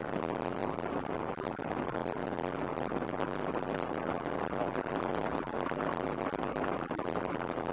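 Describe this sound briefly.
Shelby Cobra's V8 engine running as the open roadster rolls slowly at low speed, heard from inside the car as a steady, loud engine note mixed with wind and road noise.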